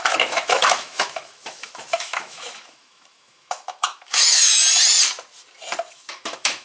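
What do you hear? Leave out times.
Repeated clicks and knocks of a washer's plastic control-board housing being handled.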